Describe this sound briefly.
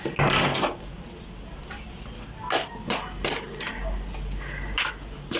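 A pack of small round cardboard oracle cards being shuffled by hand: faint, irregular clicks and slides of card on card.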